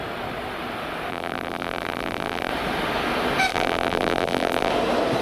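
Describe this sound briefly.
TEP70 diesel passenger locomotive approaching with its train, its running noise growing steadily louder as it nears.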